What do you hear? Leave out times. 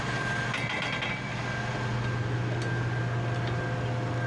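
Steady low hum of an idling engine.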